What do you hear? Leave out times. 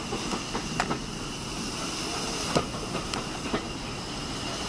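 Diesel-hauled passenger train heard from an open carriage window: a steady running rumble from the Class 40's English Electric 16SVT engine working hard ahead, wheels clicking over rail joints, and a hiss of steam from the active carriage steam heating.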